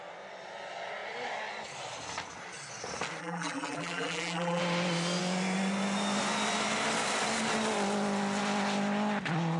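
Rally car's engine on a gravel stage, growing steadily louder as it approaches, then held at high revs with a steady note, with a brief break near the end.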